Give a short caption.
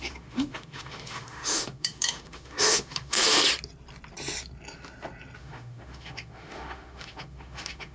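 Close-miked chewing and crunching of raw seafood and noodles from a bowl of cold mulhoe: wet mouth sounds and small crunchy clicks.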